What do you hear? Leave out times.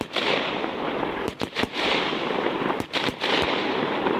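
Fireworks display: a dense, unbroken run of bangs and crackling.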